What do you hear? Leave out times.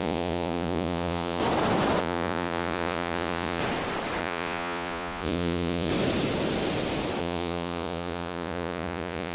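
Surf from a rough sea breaking on a beach.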